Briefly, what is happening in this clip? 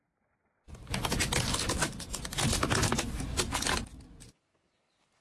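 A car tyre rolling over a plastic toy car and crushing it.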